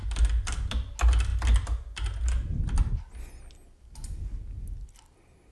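Typing on a computer keyboard: a quick run of keystrokes lasting about three seconds, entering a short name into a text field.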